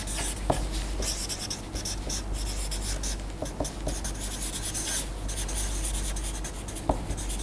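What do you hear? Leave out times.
Felt-tip marker writing on paper: a run of short scratchy strokes with small ticks as the tip touches down and lifts.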